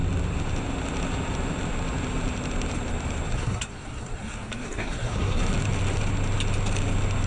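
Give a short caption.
Heavy truck's diesel engine running under way with road noise.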